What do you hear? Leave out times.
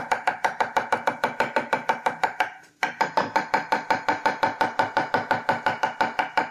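Chef's knife chopping fresh cilantro on an end-grain wooden cutting board: a few single chops.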